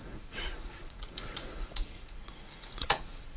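Typing on a computer keyboard: irregular key clicks, with one louder keystroke a little after two and a half seconds in.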